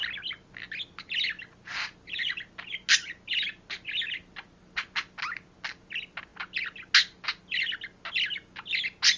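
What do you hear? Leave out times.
Pet budgerigar warbling and chattering nonstop: a rapid, unbroken run of chirps, clicks and squeaky notes.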